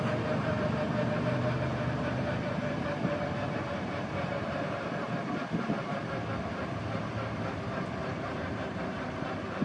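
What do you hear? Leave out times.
Bell 429 twin-turbine helicopter on the ground after landing, its engines and main rotor winding down. A steady mechanical whine slowly falls in pitch, with scattered light knocks.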